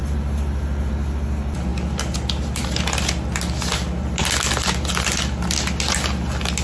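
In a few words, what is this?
plastic bag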